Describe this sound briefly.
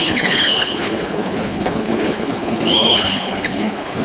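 Hummingbirds chirping at a feeder.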